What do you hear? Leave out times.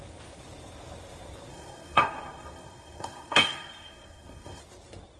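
Seasoned vegetable broth with fish fillets simmering in a pan, a steady bubbling sizzle.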